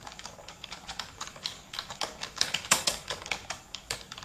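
Typing on a computer keyboard: a quick, irregular run of key clicks as a word is typed.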